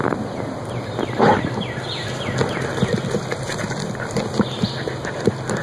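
Dogs digging in loose soil and leaf litter: paws scraping and flicking dirt, with two louder rushes about half a second and one and a half seconds in, then many short scratching ticks.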